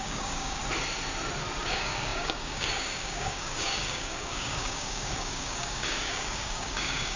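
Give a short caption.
Graco Ultra Max II electric airless paint sprayer running and spraying, a steady hiss.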